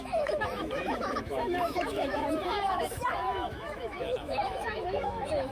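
Several people talking and calling out at once, overlapping and unintelligible: spectators and players' voices around a football pitch.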